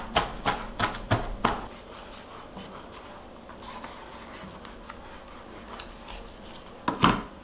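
Kitchen knife rapidly chopping onion, garlic and parsley on a plastic cutting board, quick knocks about three or four a second, stopping about one and a half seconds in. Then faint sounds of the knife cutting around an avocado, with one sharp knock near the end.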